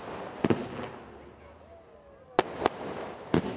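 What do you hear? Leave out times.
Fireworks display.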